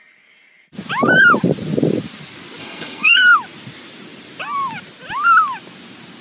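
Small tabby kitten mewing four times, each short high mew rising then falling in pitch, starting about a second in. A louder low muffled noise sits under the first mew.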